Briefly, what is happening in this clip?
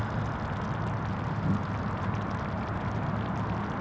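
Pot of bean and ground-meat chili simmering in a Dutch oven: a steady soft bubbling with faint small pops.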